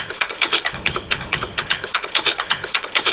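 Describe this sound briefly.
Typing on a computer keyboard.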